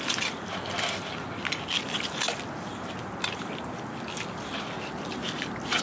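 Knife cutting through the belly flesh of a striped bass on a wooden board: faint, scattered small clicks, with one sharper click about two and a half seconds in.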